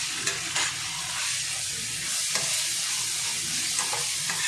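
Spatula stirring fried onions and spice paste in hot oil in a frying pan: a steady sizzle, with a few brief scrapes of the spatula against the pan.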